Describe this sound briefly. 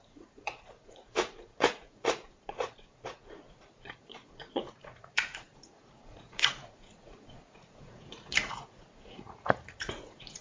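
A person biting and chewing pan pizza close to the microphone.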